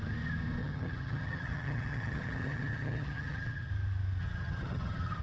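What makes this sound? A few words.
motorcycle engine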